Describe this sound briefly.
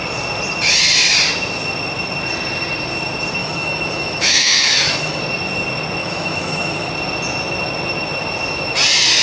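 Forest insects: a steady high-pitched whine at two pitches.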